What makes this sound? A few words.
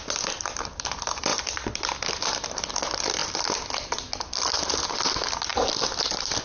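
plastic wrap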